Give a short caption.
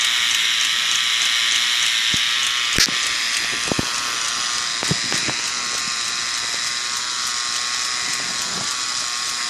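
K'nex plastic model of a two-stroke engine running: its plastic gears, crank, pushrod and flywheels whir steadily with a light rattle.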